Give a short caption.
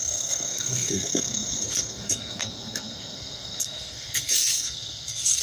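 Night insects trilling steadily in two continuous high-pitched tones.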